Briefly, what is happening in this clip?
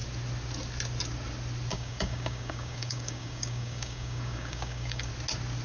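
Scattered light clicks and taps of small plastic and paper craft pieces being handled and fitted by hand.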